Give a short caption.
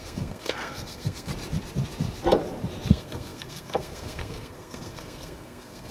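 Rust and corrosion being rubbed and scraped by hand out of the hub bore of a steering-knuckle spindle, in irregular rasping strokes with a few sharper scrapes. The bore is being cleaned so a new hub bearing will sit flush in it.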